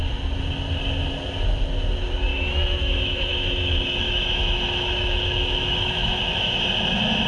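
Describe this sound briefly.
Sea-Doo GTI jet ski running at speed: a steady engine and jet-pump whine over rushing wind and water spray.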